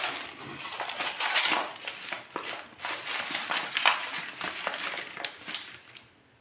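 Plastic carrier bag crinkling and rustling as hands rummage through the vegetables inside it, in irregular bursts with a sharper crackle near the end.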